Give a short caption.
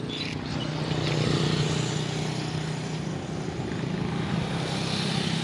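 Road traffic passing close by, including motorcycles.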